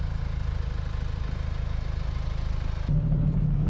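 Car engine idling steadily. About three seconds in it cuts abruptly to a different, slightly louder steady hum.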